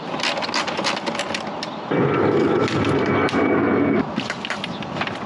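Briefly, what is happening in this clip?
Clicks and knocks as a LiFePO4 camper battery is unhooked and lifted out of its slide-out compartment tray.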